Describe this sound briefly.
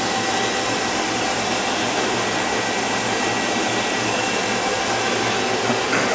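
Steady hum and fan noise of a powered-up Hwacheon Cutex 160 CNC lathe, heard with its electrical cabinet open, with a faint high whine.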